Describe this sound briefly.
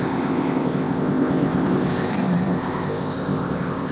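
A field of BriSCA F1 stock cars racing, their V8 engines running together in a loud, continuous drone.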